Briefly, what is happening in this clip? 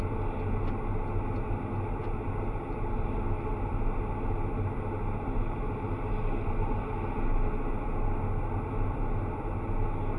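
Steady road and engine rumble heard inside a car cabin while driving at highway speed.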